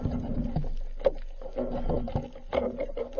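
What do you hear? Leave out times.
Underwater noise picked up by a camera hanging in the sea: a low steady hum of moving water with scattered knocks against the housing.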